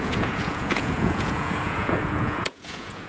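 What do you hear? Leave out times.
Fuse of a Weco Sky Shot single-shot firework hissing steadily as it burns down.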